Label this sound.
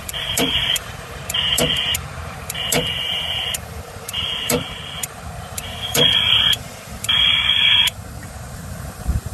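antenna tuner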